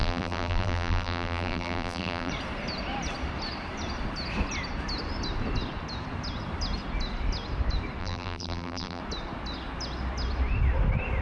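A small bird singing a long, even run of short, high notes, about three a second, over a steady low rumble.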